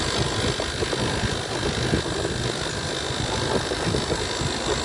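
Panasonic inverter air conditioner's outdoor unit running under test while being charged with refrigerant, a steady mechanical hum and rumble. The compressor current is climbing slowly, just under one amp.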